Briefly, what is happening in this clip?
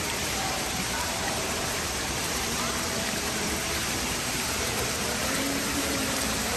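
Steady rushing of falling water, an even noise with no separate splashes or knocks.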